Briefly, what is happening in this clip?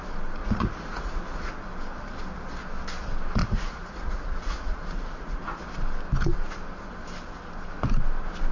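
Hockey trading cards being flipped through by hand one at a time.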